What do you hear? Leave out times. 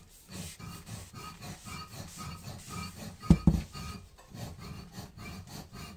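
Quick, steady rubbing on wood, as gloved hands work a wooden walking-stick shaft.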